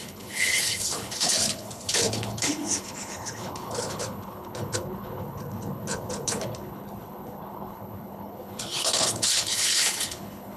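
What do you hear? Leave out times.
Hand work with a metal tape measure and a sheet of card: scattered clicks and light metallic clatter.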